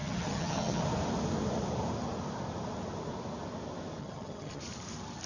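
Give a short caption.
Wind buffeting the microphone: a steady rush with a low rumble.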